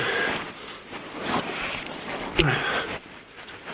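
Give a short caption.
A man breathing hard and grunting with effort as he crawls through a tight lava-tube passage, with scrapes and rustles of his body and clothes against rock and sand.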